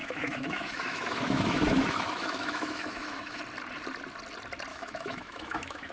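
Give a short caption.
A toilet flushing.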